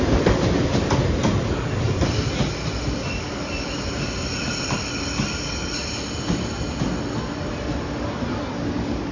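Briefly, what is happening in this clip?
East Rail line electric multiple-unit train running past close by along the platform as it pulls away, its motor whine rising in pitch in several steps as it speeds up, over a steady rumble of wheels on track.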